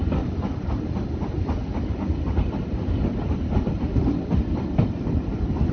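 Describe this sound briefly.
Steam train moving off, heard from an open coach window.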